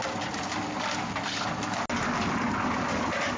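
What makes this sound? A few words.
water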